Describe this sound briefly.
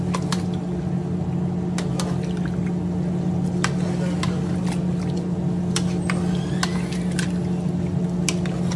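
A long metal spoon stirring chicken pieces and sauce in a large aluminium pot, with scattered clinks and scrapes against the pot. Under it runs a steady, loud low machine hum.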